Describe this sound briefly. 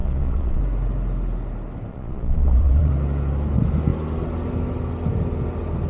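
Four-wheel-drive vehicle driving, its engine running steadily under road and wind noise.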